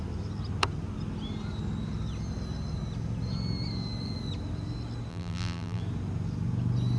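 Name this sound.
birds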